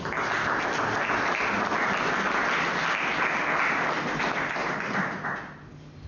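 Audience applauding for about six seconds, then dying away near the end.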